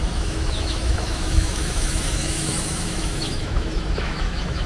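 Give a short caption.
Outdoor street ambience: a steady low rumble with birds chirping now and then.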